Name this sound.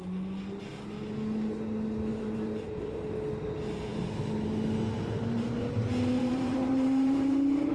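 tram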